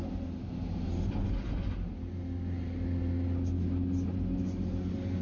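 Hydraulic excavator's diesel engine humming steadily from inside the cab as the bucket swings and digs into soil and rock, with a sharp knock about a second in.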